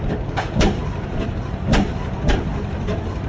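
60 hp Bessemer stationary gas engine running, its exhaust firing in four sharp bangs about a second apart and unevenly spaced. A steady low engine rumble runs underneath.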